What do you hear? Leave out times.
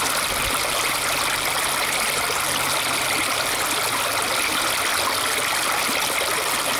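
Small brook babbling as shallow water pours over a rock lip into foamy bubbles, a steady, even rush of running water.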